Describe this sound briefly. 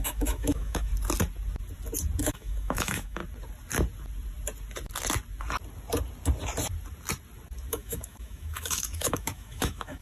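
Paper stickers being peeled off their backing sheets with tweezers and pressed down onto a paper scene: irregular crackly peeling with many sharp clicks and taps, over a low rumble through the first two-thirds.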